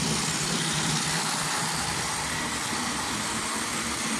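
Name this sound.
toy train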